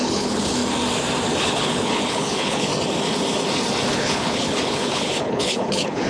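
A metal lathe running while emery cloth is pressed against the spinning taper to polish it: a steady abrasive hiss over the machine's hum. The hiss drops out briefly two or three times about five and a half seconds in, as the cloth lifts off.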